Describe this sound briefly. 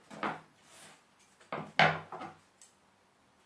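Bonsai scissors snipping side shoots off juniper cuttings.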